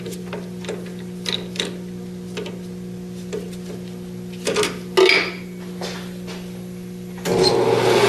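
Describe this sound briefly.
Scattered clicks and knocks of an aluminium workpiece being clamped in a lathe chuck.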